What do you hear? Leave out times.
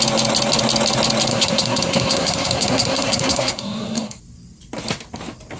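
Singer electric sewing machine stitching through layers of terry cloth and cotton, with a motor hum and rapid, even needle ticks.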